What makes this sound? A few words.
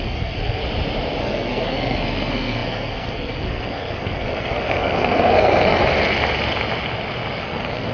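vehicle procession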